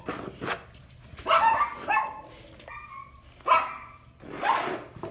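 Dog giving a string of short, high-pitched barks, roughly one a second.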